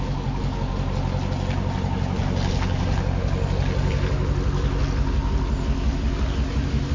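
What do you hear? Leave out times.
Wind buffeting the camera microphone.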